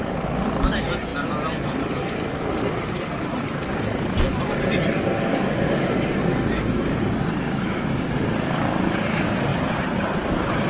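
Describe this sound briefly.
A helicopter's steady engine and rotor drone, with people talking indistinctly in the background.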